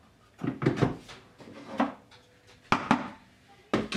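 Stainless-steel bowl of a Monsieur Cuisine food processor being seated back in its base and the lid fitted and locked: a series of short metallic clunks and clicks.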